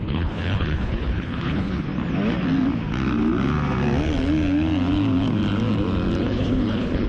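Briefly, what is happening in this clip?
450-class motocross bike engine heard from an onboard camera, its pitch rising and falling over and over as the rider works the throttle and shifts through the gears at race speed, with a noisy rush of wind and track noise underneath.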